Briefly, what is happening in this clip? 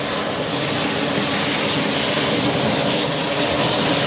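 Several flower-pot fountain fireworks burning together.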